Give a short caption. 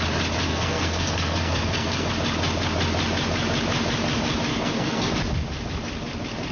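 Chevrolet pickup's engine idling steadily.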